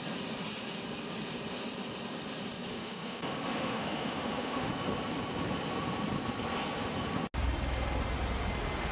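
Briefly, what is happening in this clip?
MV-22 Osprey's turbines running on the ground: a steady whine over loud hiss, broken by three sudden cuts.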